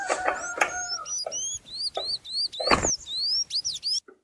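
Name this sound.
bird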